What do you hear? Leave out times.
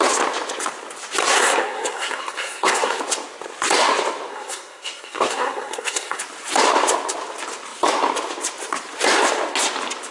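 Tennis rally.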